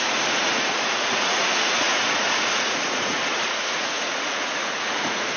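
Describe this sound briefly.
Heavy storm surf from a typhoon swell: a steady rush of breaking waves.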